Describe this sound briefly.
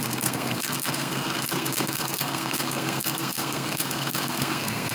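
Multi-blade kitchen scissors snipping fresh chili peppers, rapid irregular snips, over a pan of simmering stew.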